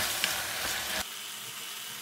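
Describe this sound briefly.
Onion, kimchi and zucchini frying in a non-stick pot, a steady sizzle, with a wooden spoon stirring and now and then clicking against the pot.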